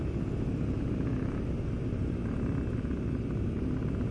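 Motorcycle engine running steadily under way, a continuous low rumble.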